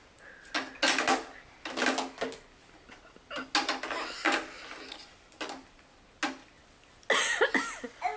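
Irregular clattering knocks and rattles from a toy ride-on car as a small child handles a doll on its seat and grips the steering wheel. A baby's babbling voice starts near the end.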